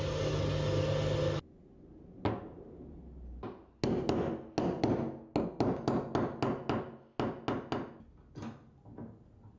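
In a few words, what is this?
hammer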